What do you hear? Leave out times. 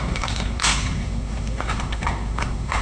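Irregular light clicks and taps of a plastic modular switch plate and its stiff insulated wires being handled at an opened wall box.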